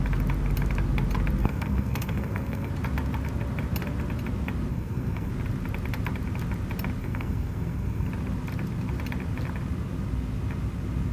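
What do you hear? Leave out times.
Hamster running inside a plastic exercise ball on a wire stand.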